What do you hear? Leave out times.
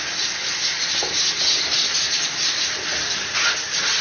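A jet of water from a hose nozzle spraying against the inside of a top-loading washing machine's stainless steel tub, rinsing it out as a steady hiss with uneven spatter.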